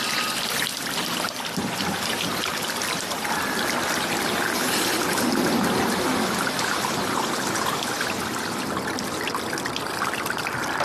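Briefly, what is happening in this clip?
Water from a hose spraying and splashing into a metal tray of fish.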